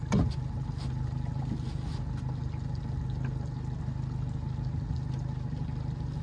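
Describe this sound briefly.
Boat motor running steadily at idle.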